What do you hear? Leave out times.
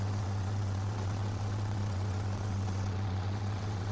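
Cessna 172's piston engine and propeller droning steadily, heard from inside the cabin on final approach to the runway.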